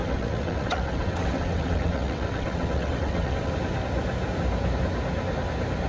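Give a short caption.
LeBlond 34 x 120 engine lathe running empty under power, its headstock and spinning chuck giving a steady mechanical hum.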